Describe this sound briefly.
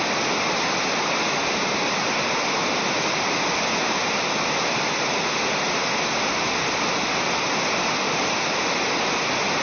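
Shallow river current running over a gravel bed, a steady, unbroken rush of water.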